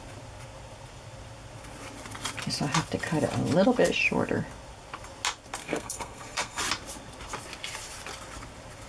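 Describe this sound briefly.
Hands working cardstock on a sliding paper trimmer: scattered clicks, taps and paper rustles.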